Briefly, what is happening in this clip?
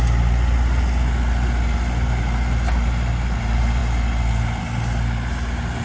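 Tractor engine running steadily while towing a box grader over turf, its sound weakening as the tractor pulls away.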